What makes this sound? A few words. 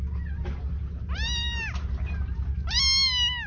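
kitten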